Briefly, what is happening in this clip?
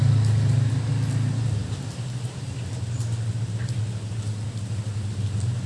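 Steady rain falling, with a vehicle passing on the wet road.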